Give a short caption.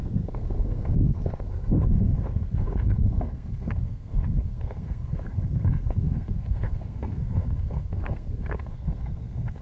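Handling and movement noise from a moving camera rig.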